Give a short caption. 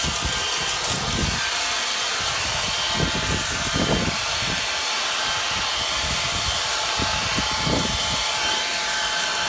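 Leaf blower running steadily at full power, a rushing whine blowing dry leaves.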